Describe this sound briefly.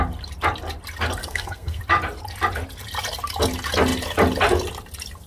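Water dripping and splashing in irregular small drops and plops, as during wet cleaning with rubber gloves and a cloth, over a steady low hum.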